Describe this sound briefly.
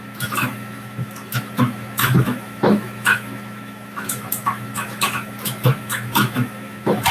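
Irregular sharp clicks and knocks, a dozen or more at uneven intervals, over a steady electrical hum.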